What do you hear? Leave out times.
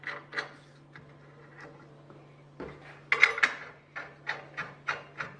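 Steel bolts and hold-down bars clinking as bolts are set and nuts threaded on by hand.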